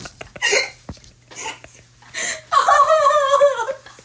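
Breathy gasping laughter, rising about three seconds in into a long, wavering, high-pitched laugh, over a faint steady hum.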